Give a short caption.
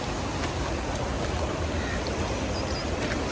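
Steady outdoor noise of the flowing river and wind on the microphone, heaviest in the low end.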